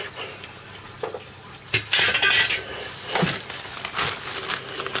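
Parts and packing being handled inside a table saw's box: light clinks and knocks with a scraping rustle about two seconds in.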